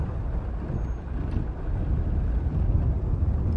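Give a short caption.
Steady low rumble of a car driving, with road and engine noise and no distinct events.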